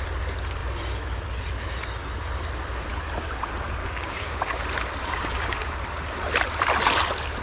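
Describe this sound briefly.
River water rushing, with a steady low rumble of wind on the microphone.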